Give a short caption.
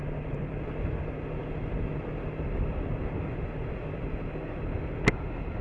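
Yamaha MT-03 motorcycle riding at a steady road speed over cobblestones, a steady engine note under wind and road rumble.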